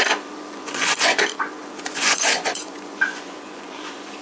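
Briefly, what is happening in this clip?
A kitchen knife cuts an eggplant into pieces on a wooden cutting board.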